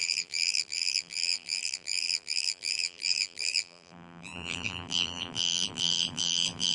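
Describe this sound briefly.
Falcon calling.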